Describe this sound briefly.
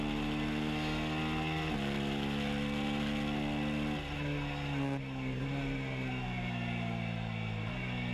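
A 2022 KTM RC 390's single-cylinder four-stroke engine running under a rider at part throttle.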